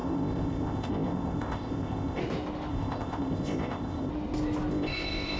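Running noise of the Echigo Tokimeki Resort diesel railcar heard from inside the carriage: a steady low rumble with a constant hum and a few light clicks. It grows louder about four seconds in, and a steady pitched tone sounds for about a second near the end.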